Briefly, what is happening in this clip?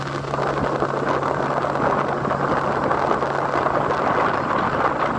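Outboard motor on an inflatable boat running steadily, under a rushing hiss of water and air.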